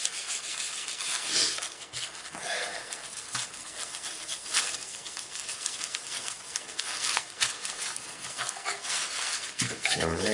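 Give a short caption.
Hand scrubbing on a Kirby vacuum's oxidised aluminium motor hood: a continuous scratchy rubbing that comes in irregular strokes as the corrosion is worked off with metal polish.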